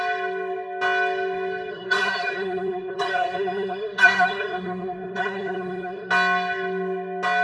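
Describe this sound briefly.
Church bells in the tower tolling a death knell (glas).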